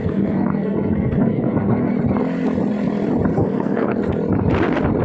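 Motorcycle engine running steadily while riding, with uneven wind rumble on the microphone.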